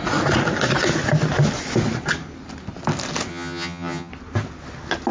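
Rustling and handling noise of a cardboard mail box and a folded cotton T-shirt being lifted out of it, with scattered crinkles and clicks. Busiest in the first half, then sparser, with a few single sharp clicks near the end.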